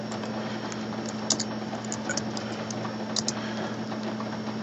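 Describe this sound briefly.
Typing: light clicks and taps coming in scattered quick clusters, over a steady low hum.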